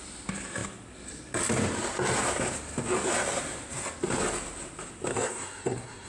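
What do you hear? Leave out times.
Hands working soft pizza dough on a wooden board during a round of stretch-and-folds: irregular soft pats, slaps and rubbing of dough against the floured wood.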